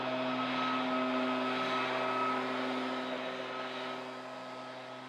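Leaf blower engine running steadily, a droning motor with a steady whine, growing fainter over the last couple of seconds. For the first moment, before it starts, there is road noise from inside a moving van.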